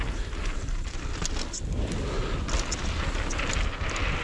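Wind buffeting the action camera's microphone as a mountain bike rides fast down a packed-dirt jump trail, a deep constant rumble with the hiss of tyres on dirt and short clatters from the bike.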